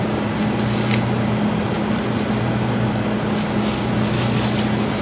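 Plastic cling film crinkling faintly in two short spells as it is peeled off a small glass bowl of egg whites, over a steady low hum.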